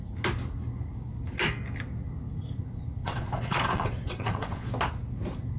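Scattered sharp metal clicks and knocks as a drive hub is slid onto a walk-behind lawnmower's axle at the transmission bracket. There is a cluster of clicks a little past halfway, and the loudest knock comes about one and a half seconds in.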